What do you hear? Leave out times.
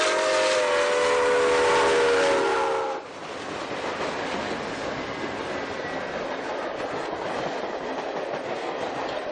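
Milwaukee Road 261, a 4-8-4 steam locomotive, sounds its steam whistle as several notes at once.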